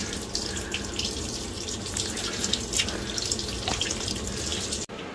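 Water spurting from the open end of a garden hose and splashing onto a wooden plank: a steady hiss with small splashes. About five seconds in it cuts suddenly to a softer hiss.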